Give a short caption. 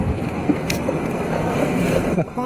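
Wind buffeting the microphone: a steady low rumble and hiss.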